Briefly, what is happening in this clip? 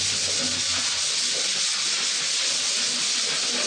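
220-grit sandpaper rubbed by hand over the wood board's dried water-based polycrylic finish, a steady scratchy hiss of quick strokes. It is knocking the raised grain and burrs off the finish to leave the surface smooth.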